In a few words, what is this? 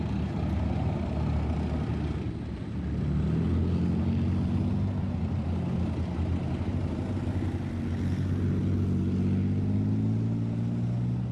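tank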